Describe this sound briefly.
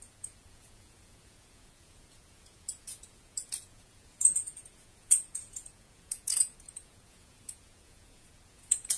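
Small sharp clicks and taps from handling a heart-shaped glass perfume bottle and its gold crown cap, the cap clicking on and off the glass neck in scattered bunches.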